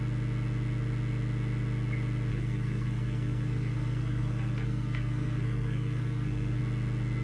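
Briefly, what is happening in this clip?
Steady electrical mains hum from the bench radio set-up while the CB transmitter is keyed for tuning, with a faint steady high whistle.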